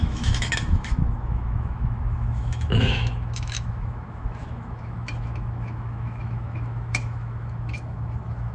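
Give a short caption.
Small metal clinks, scrapes and rubs of bolts and fittings being handled and worked in by hand in a heavy diesel truck's engine bay.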